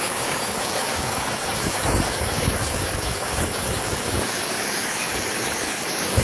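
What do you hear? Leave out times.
Steady, loud rushing hiss from a leak at a cracked pipe joint on a vessel in a TEM2 diesel locomotive's machinery, blowing out as a visible white plume.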